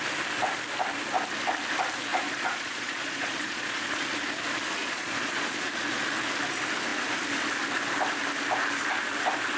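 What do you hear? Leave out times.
Hot oil sizzling steadily in a deep fryer.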